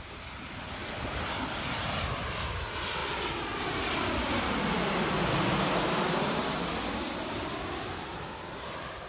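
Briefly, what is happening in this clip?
Boeing 737-700's twin CFM56-7B turbofan engines on landing approach, passing low overhead.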